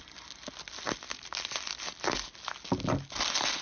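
Plastic bubble wrap crinkling and rustling as hands handle and pull at a taped bubble-wrap packet, with a few sharp snaps, the loudest a little over two seconds in, and busier crinkling near the end.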